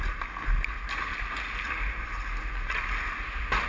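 Muffled rushing and scraping of skating on ice, heard through a GoPro's housing, with a sharp click near the end.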